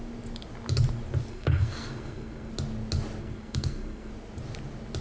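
Computer mouse clicks, about nine of them at uneven intervals, a few in quick pairs.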